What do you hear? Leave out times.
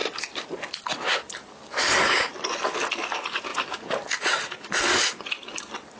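Close-miked eating sounds of spicy instant ramen noodles.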